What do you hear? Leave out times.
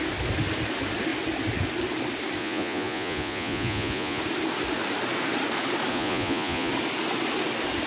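Steady rush of water from a waterfall stream.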